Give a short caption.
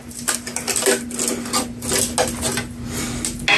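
Scattered sharp knocks and clinks, about five of them, as a cylinder head is worked loose from its locating pins on a 283 small-block Chevy engine. A faint steady hum runs underneath.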